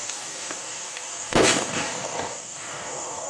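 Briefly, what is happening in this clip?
Imperial Dragon Oriental Aviators firework rockets launching and bursting in turn. Each lifts off with a falling whoosh.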